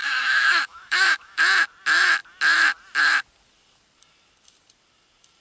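Mallard quacking in the loud, descending hen-style series: one long quack followed by five shorter quacks at about two a second, then quiet.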